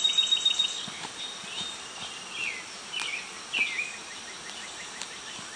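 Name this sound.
bird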